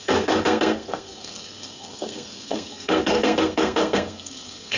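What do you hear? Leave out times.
Sliced shallots and ginger-garlic paste sizzling in oil in a non-stick pan, being frying off the raw ginger smell, with a wooden spatula stirring and scraping through them.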